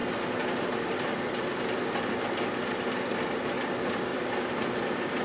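GE Dual Wave microwave oven running: a steady hum with several level tones, unchanging throughout.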